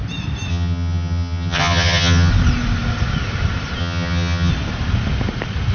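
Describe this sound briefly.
A short horn chirp as the remote start is triggered.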